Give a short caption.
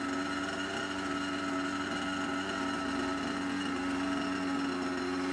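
Small fuel-burning engine of an R/C model Cessna 182 running steadily at high speed, a loud high-pitched drone whose pitch shifts slightly a few times.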